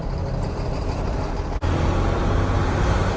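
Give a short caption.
Honda Ruckus scooter's small engine running under way, with wind and road noise.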